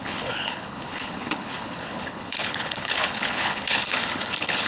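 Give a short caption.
Knife working a dead branch, giving a few separate light cracks.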